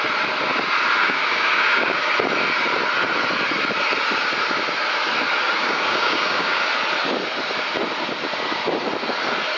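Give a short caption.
Boeing 787-8 Dreamliner's twin turbofan engines at takeoff thrust during the takeoff roll, a loud, steady jet rush heard from behind the aircraft as it accelerates away down the runway.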